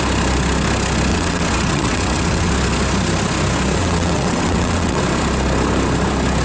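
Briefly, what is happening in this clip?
Airbus H145 helicopter running on the ground with its main rotor turning, its twin turboshaft engines and rotor giving a loud, steady sound that holds level without rising or falling, ahead of lift-off.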